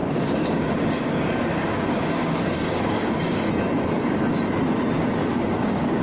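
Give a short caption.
Double-stack intermodal freight train's well cars rolling past: steel wheels on the rails making a steady, loud rolling noise that holds at the same level throughout.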